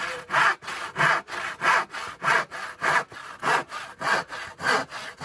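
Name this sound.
hand saw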